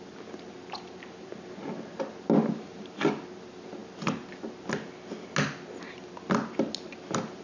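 Light-blue slime being pressed and kneaded by hand against a wooden tabletop, giving about ten irregular sharp pops and clicks.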